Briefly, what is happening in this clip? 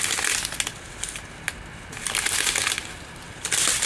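Clear plastic bags of resin diamond-painting drills crinkling as they are handled and shuffled, in bursts with short pauses between.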